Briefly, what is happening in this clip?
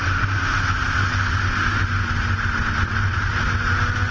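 Sport motorcycle engine at speed on a racetrack. The engine pitch climbs and falls several times as the bike accelerates and slows through the corners, over a steady rush of wind noise.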